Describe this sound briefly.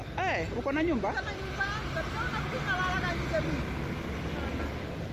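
Steady low rumble of street traffic under a woman's voice talking.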